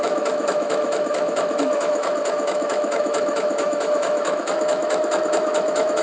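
Brother electric sewing machine running steadily, sewing a straight seam through cotton fabric: a steady motor whine with a fast, even run of needle clicks.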